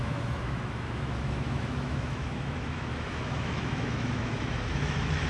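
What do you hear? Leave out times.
Street traffic: cars driving past in a steady stream, engine hum and tyre noise swelling and fading as vehicles go by.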